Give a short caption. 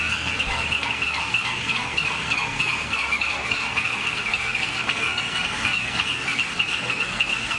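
A row of battery-operated toy poodles yapping and whirring together: a steady high-pitched chatter of many overlapping squeaky yaps and ticks.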